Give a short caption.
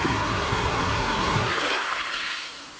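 Sea waves. First a steady rush of surf with a low rumble.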